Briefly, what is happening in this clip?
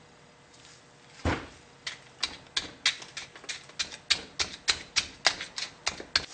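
Molding sand being dug and scraped away from a fresh cast iron casting with a screwdriver and hands.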